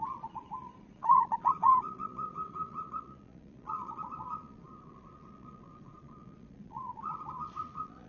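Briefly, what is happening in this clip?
Zebra doves (perkutut) cooing.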